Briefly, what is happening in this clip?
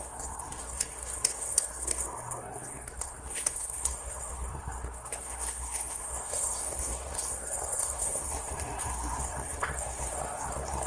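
An egg frying in a metal pan over a wood fire: a steady sizzle full of small pops and crackles, with a few louder ticks.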